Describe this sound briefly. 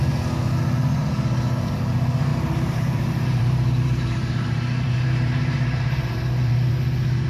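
Two diesel-electric helper locomotives shoving hard on the rear of a loaded coal train as they pass close by.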